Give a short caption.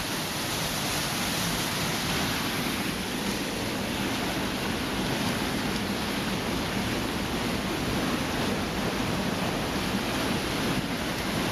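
Whitewater rapids rushing through a narrow rock canyon, a loud steady roar.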